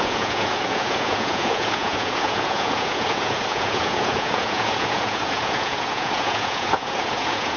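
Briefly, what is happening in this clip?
Small waterfall splashing steadily into a pool.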